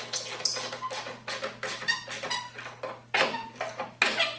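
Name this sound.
hand tools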